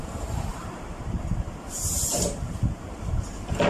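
Handling sounds of pattern drafting on paper: a brief scratchy slide over the paper about two seconds in, then a short knock near the end as the drafting curve is lifted off and set down.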